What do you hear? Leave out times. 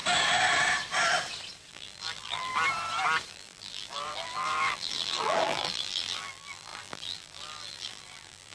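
Farmyard fowl calling at daybreak.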